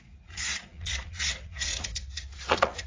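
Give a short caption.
Hand tools clicking and knocking on the alternator mounting bracket, with ratchet-like clicks, as the new drive belt is tensioned.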